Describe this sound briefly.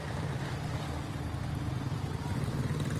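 A pack of quarter midget race cars with Briggs & Stratton Animal single-cylinder four-stroke engines running at racing speed, droning steadily as they come down the straight and pass by.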